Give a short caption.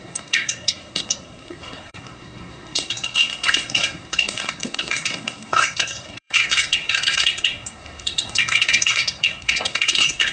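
Scattered metallic clinks and scrapes.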